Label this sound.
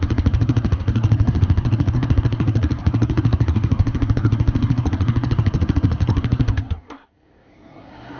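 machine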